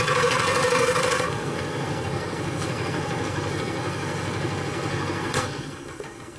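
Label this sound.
scroll saw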